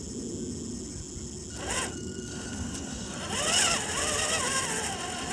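Brushed electric motor and drivetrain of a scale RC crawler truck whining as it crawls over rock, the pitch rising and falling with the throttle, loudest about three and a half seconds in, over a steady low rumbling noise.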